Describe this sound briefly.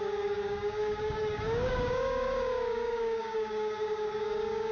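Mini FPV quadcopter's motors and propellers whining steadily, as picked up by its onboard camera.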